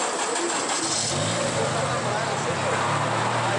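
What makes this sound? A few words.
car engine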